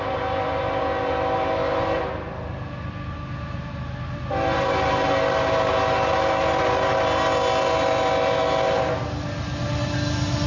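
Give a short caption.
A CN freight train's diesel locomotives approach with a low engine rumble while the lead unit sounds its air horn in a series of long blasts. Horn and rumble grow louder as the train nears.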